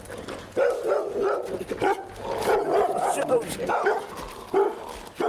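A dog barking repeatedly behind a gate, short barks coming in quick runs.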